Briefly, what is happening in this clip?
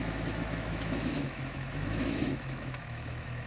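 Diesel engines of a tractor and a backhoe loader running.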